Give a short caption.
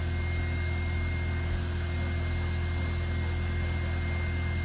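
Steady machine hum: a constant low drone with a faint steady high tone. Over it, a microfiber towel faintly rubs and wipes across cloth seat upholstery.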